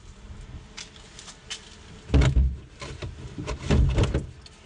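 Refrigerator being rummaged through: scattered clicks and knocks as items and an aluminium drink can are moved on the shelves, with two heavy thumps about 2.3 and 4 seconds in.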